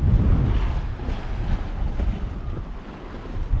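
Gusty wind buffeting the microphone in uneven rumbles, over the wash of sea water against a rocky limestone shore.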